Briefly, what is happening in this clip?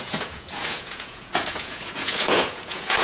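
Cardboard box being unpacked: packing tape slit and ripped, flaps pulled open and paper rustling. It comes as an irregular string of sharp rips and scrapes.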